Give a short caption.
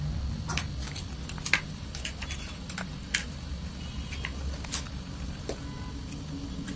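Plastic spoons clicking and scraping against a plastic bowl as a thick paste is stirred: irregular sharp taps, a few louder ones, over a steady low background rumble.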